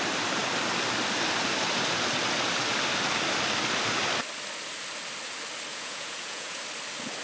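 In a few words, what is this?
waterfall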